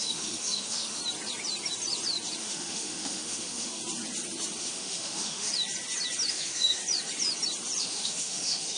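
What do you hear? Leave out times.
Weaver birds (manyar) singing.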